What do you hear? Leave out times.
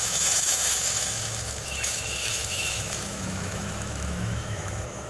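Hot oil tempering of curry leaves and mustard seeds sizzling as it is poured from a ladle into the kulambu gravy.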